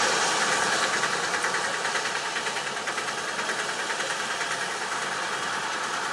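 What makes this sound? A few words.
vehicle engine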